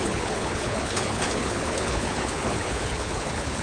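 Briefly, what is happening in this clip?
Heavy rain pouring down in a steady, dense hiss.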